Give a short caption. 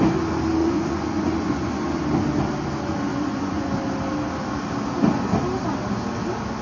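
Tobu Railway electric train heard from the cab, rolling with scattered rail clicks while its motor tone falls in pitch as it slows into a station.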